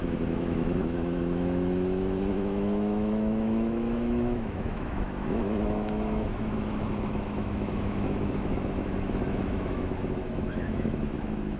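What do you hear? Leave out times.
Honda CBR600RR's inline-four engine accelerating through the gears from the rider's seat, its pitch climbing and dropping back sharply at each upshift, with stretches of steady cruising between.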